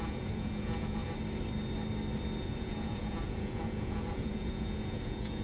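Steady cabin noise of a jet airliner taxiing, its wing-mounted turbofan engines running with a low rumble and a few steady high whines on top.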